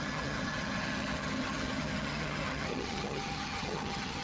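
Bambu Lab X1-Carbon CoreXY 3D printer running a fast print: a steady mechanical hum and low knocking of the moving print head and frame, with a motor whine that drops to a lower pitch about two and a half seconds in.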